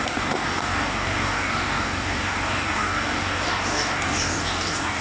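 Small diesel shunting locomotive idling with a steady low hum, with a few sharp knocks in the first second. Birds chirp near the end.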